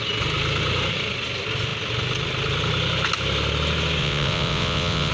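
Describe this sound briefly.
John Deere 5036D tractor's three-cylinder diesel engine running steadily as it pulls a cultivator through flooded paddy mud.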